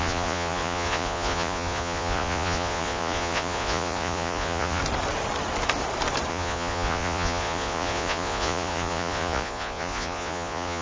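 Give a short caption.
Steady rain falling, with scattered individual drops ticking sharply against a hard surface.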